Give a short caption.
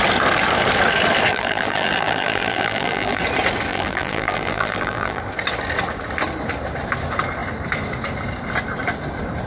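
O gauge model train rolling past on garden track.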